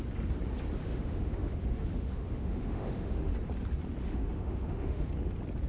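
Lava-planet ambience: a steady, deep volcanic rumble with a hiss over it and faint crackles now and then.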